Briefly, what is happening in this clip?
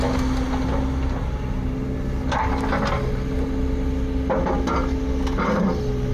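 Yanmar VIO20-4 mini excavator's diesel engine running steadily while the machine works its arm and bucket and swings its upper structure, with a higher whine that comes and goes.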